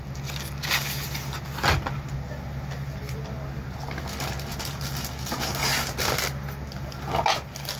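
Scattered crinkling and rustling of product packaging being handled, with two sharp clicks near the end, over a steady low hum.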